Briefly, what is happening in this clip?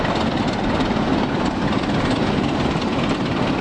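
Diesel-hauled passenger train rolling past, the locomotive's engine and the coaches' wheels on the rails making a steady rumble.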